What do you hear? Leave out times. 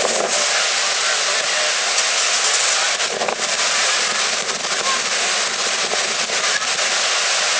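Storm surf breaking and washing up the shore in a steady, dense rush, with wind gusting on the microphone.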